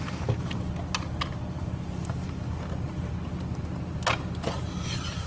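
Clicks and taps of a power cable and plug being handled and pushed into the back of a router, the sharpest click about four seconds in, over a steady low hum.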